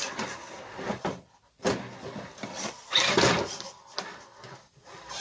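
1/10 scale Element RC Trailrunner crawler climbing wood and rock obstacles: stop-start bursts of its electric drive whining under throttle, with tyres and chassis scraping and knocking on the wood, loudest about three seconds in.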